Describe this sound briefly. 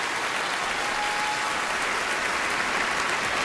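Large audience applauding steadily in a theatre hall.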